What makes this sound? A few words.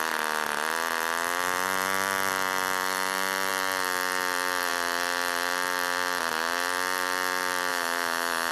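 model engine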